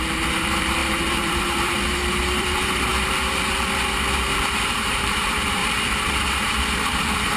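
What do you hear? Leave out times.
Motorcycle riding at a steady road speed, its engine tone held under loud wind rush on the camera microphone.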